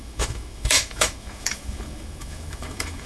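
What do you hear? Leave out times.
Plastic retaining clips of an ASUS X401U laptop's top case snapping loose as the case is pried off the bottom case. A scatter of sharp, irregular clicks.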